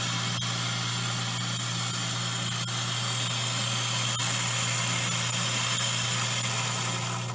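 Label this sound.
coffee grinder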